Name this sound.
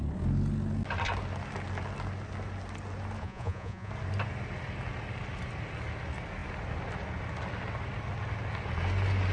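SUV engine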